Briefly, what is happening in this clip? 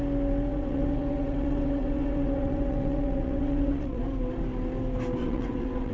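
Tractor engine running under way with a steady whine.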